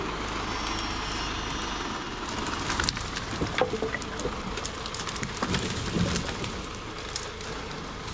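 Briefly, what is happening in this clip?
Zetor Proxima tractor engine running steadily.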